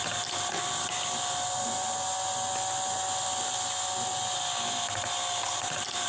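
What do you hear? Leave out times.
Steady whirring of a toy car's wind-up spring motor driving a marble-run wheel.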